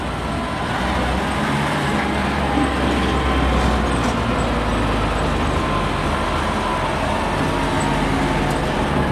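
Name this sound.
dump truck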